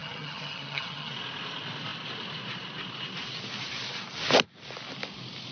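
A golf ball struck with a 7-iron off the tee about four and a half seconds in: one sharp club-on-ball strike, the loudest sound, over a steady low rumble.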